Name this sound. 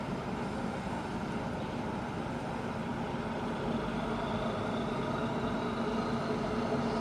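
ship engine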